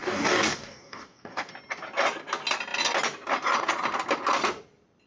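Rapid, irregular clicking and rattling of metal being handled, which stops abruptly near the end.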